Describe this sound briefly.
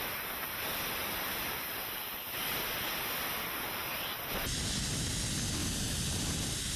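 Steady hissing rush of a model rocket's long-burning H13ST-P end-burner solid motor under low thrust.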